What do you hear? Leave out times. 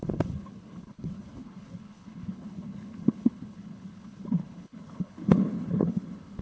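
Muffled underwater rumbling and sloshing heard through an action camera's waterproof housing, swelling and fading unevenly, with a few soft knocks.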